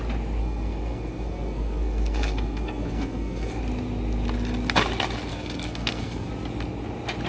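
Excavator diesel engine running steadily under load while its hydraulic stump shear bites into a tree stump, with wood cracking and splintering in several sharp snaps, the loudest about four and a half seconds in.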